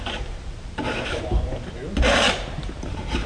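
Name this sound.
scraping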